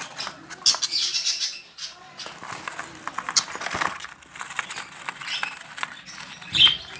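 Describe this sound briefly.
Budgerigars chattering and chirping busily, with repeated wing flapping and rustling.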